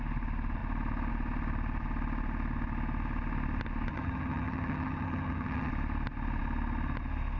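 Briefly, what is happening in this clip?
Cruiser motorcycle engine running at steady road speed with wind noise, as heard from a handlebar-mounted camera, with brief knocks now and then.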